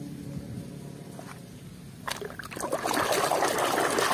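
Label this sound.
water splashing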